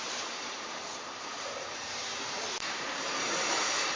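Steady outdoor background noise, an even hiss with no distinct source, and a single brief click about three seconds in.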